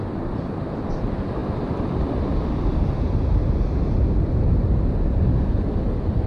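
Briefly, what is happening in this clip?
Ocean surf breaking and washing on a sandy beach, a steady rush, with wind rumbling on the microphone.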